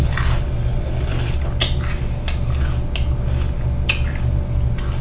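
A person chewing Lay's potato chips with their mouth closed, with irregular soft crunches every second or so over a steady low hum.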